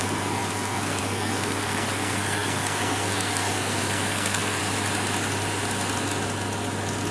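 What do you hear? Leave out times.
KATO N gauge model train running on the layout's track.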